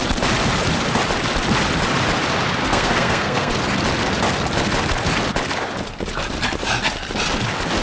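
Dense, continuous battle gunfire from a film soundtrack, many rifle shots overlapping in rapid succession, thinning slightly about five and a half seconds in.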